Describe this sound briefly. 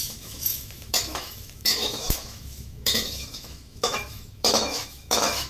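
Metal spatula scraping dry-roasted parboiled rice out of a tilted karahi into a small metal bowl: a rapid, irregular series of metal-on-metal scrapes and clinks.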